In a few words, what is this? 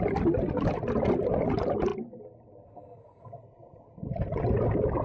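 scuba bubbles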